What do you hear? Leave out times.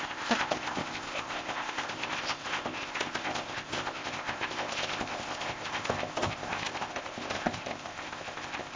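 Steady rain falling.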